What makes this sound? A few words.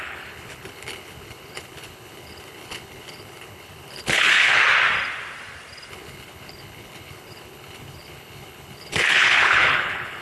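rifle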